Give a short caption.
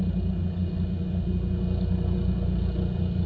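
Rescue helicopter approaching: the rapid, even thump of its rotor blades over a low rumble, growing steadily louder as it nears.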